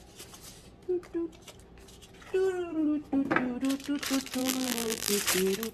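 Foam packing peanuts and cardboard rustling and crinkling as they are handled. From about halfway a woman hums a tune over the rustling, which is loudest near the end.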